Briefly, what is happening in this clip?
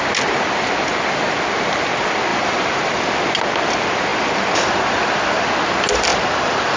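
Fishing reel being handled and fitted back together after popping off: scattered sharp clicks and snaps over the steady rush of creek water.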